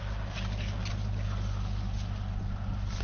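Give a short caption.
A steady low hum like a running engine, with dry corn stalks and leaves rustling and a few footsteps as someone moves down a cornfield row.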